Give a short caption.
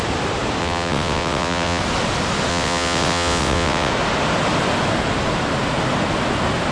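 Whitewater rapids of the Petrohué River rushing over rocks: a loud, steady roar of water.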